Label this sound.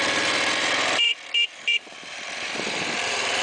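ATV engine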